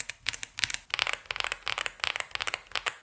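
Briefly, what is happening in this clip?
Typing on a Cidoo V65 V2, a 65% aluminium gasket-mount mechanical keyboard with a PC plate, heavy foam and thick PBT keycaps: a somewhat thin keystroke sound with little thock.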